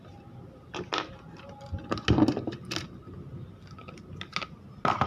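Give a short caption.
Pliers and a side cutter clicking, tapping and clattering against a transistor amplifier circuit board and its components, in irregular sharp clicks.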